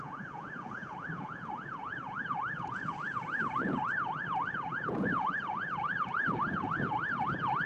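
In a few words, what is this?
fire engine siren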